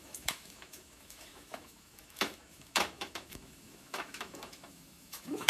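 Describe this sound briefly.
Irregular clicks and light knocks from hands working on a Honda Wave Alpha 110 motorcycle's plastic bodywork, as the panels are being taken off.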